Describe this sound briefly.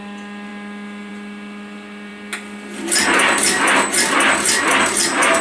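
Automatic agarbatti (incense-stick) making machine.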